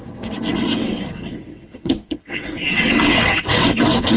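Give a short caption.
Close rubbing and scraping right at the microphone.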